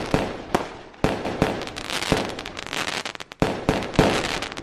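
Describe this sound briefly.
Fireworks going off in quick succession, one sharp burst after another, with a few brief pauses.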